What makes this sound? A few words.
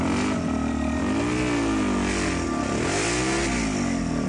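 dirt bike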